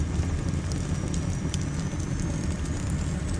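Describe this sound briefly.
Wood fire crackling in an open hearth, a steady low rumble with scattered small crackles, over the hiss of an old film soundtrack.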